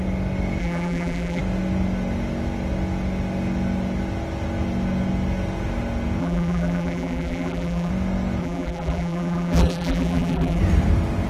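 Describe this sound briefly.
Steady electrical hum and a slowly pulsing low drone from a Kawasaki C151 electric multiple unit standing at the station.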